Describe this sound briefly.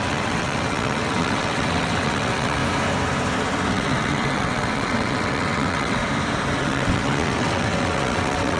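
Caterpillar D6R LGP crawler dozer's diesel engine running steadily, with the rattle of its steel tracks and undercarriage.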